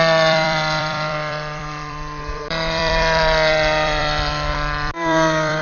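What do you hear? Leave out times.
Seagull Models Edge 540's DLE-20 single-cylinder two-stroke petrol engine, being run in, buzzing as the plane flies, its pitch rising and falling as it passes and changes throttle.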